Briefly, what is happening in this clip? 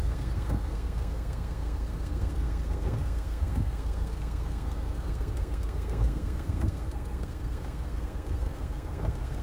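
Steady low rumble inside a stationary vehicle's cabin, with rain on the windshield and the wipers sweeping across the wet glass.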